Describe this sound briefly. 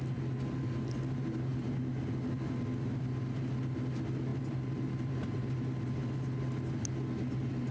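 The ATR 42-600's twin turboprop engines and propellers running steadily during taxi, heard inside the cabin: an even low hum with a faint steady whine above it.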